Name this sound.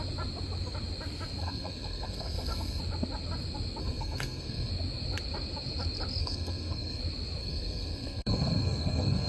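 chicken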